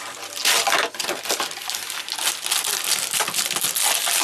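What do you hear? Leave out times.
Crinkly wrapping and cardboard being torn open on a sealed trading-card booster box.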